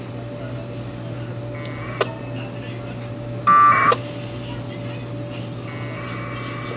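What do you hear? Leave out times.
1200-baud packet radio data tones from a two-meter transceiver's speaker.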